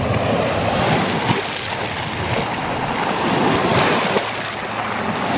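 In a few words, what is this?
waves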